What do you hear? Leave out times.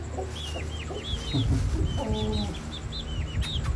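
Aseel chickens calling.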